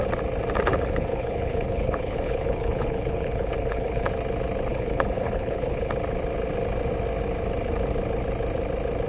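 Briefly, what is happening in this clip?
Steady motor running at a constant mid-pitched hum.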